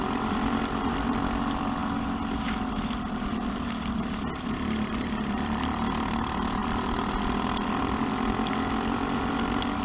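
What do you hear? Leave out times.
Briggs & Stratton LO206 four-stroke kart engine heard onboard at race pace on a dirt oval.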